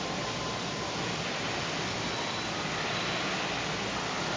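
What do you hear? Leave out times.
G-scale model freight train rolling past on its track, a steady rolling noise that swells a little as the cars pass closest.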